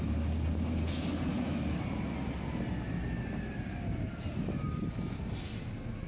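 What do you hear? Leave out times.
Peterbilt 320 refuse truck with an Amrep Octo automated side-loader arm, its natural-gas engine running and revving up and down to drive the hydraulic arm as recycling carts are lifted and dumped, so the pitch rises and falls repeatedly.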